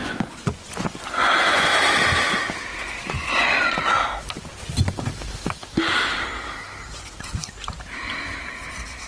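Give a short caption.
A man breathing heavily.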